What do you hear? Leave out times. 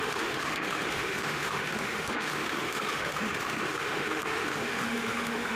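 H0 scale model freight train of hopper wagons rolling past, its wheels making a fast, uneven clicking and rattling on the track and rail joints, with a faint steady hum underneath.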